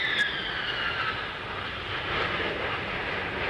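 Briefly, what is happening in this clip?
Jet whine and roar from a rear-engined four-jet airliner flying low past on final approach.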